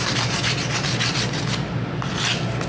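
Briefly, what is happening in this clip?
Sanding: repeated, uneven abrasive rubbing strokes, loudest in the hiss range, over a steady low hum.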